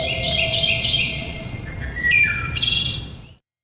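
Birds chirping: a string of short high notes, a couple of falling notes and a quick trill, ending abruptly about three and a half seconds in.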